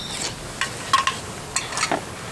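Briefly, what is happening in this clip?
Eating sounds: a string of short slurps and chewing noises with spoon and dish clinks, over a steady low rumble.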